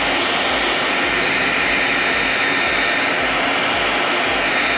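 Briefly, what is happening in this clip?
Hand-held hair dryer running steadily, a loud even rush of air with a thin high whine from its motor.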